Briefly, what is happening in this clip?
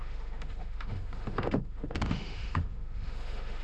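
A bow rope being handled and a small boat's hull knocking as it is launched off its trailer.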